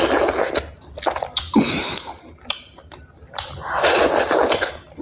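Close-miked mouth sounds of eating dhido and chicken curry by hand: three wet, breathy slurps, the longest about four seconds in, with sharp lip smacks and chewing clicks between them.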